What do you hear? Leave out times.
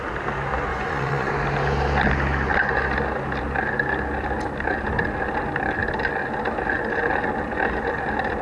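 Bicycle ride heard through an action camera fixed bare to the handlebars, without its protective housing: a steady rumble and rattle of the wheels rolling over paving and road.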